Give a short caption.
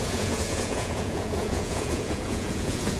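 Freight train of covered hoppers and tank cars rolling past close at speed: a steady rumble and hiss of wheels on rail.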